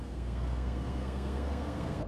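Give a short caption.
Freightliner Cascadia semi-truck driving at highway speed: deep engine and road rumble, with the engine note falling and later rising in places.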